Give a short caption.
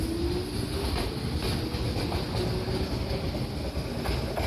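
Fujikyu 6000 series electric train (a converted JR 205 series) pulling out and accelerating away, its motor whine rising in pitch.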